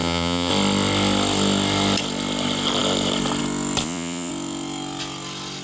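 Bench grinder running with a steady motor hum. About two seconds in it is switched off with a click, and the wheel coasts down, its hum slowly fading. There is a sharp knock about four seconds in.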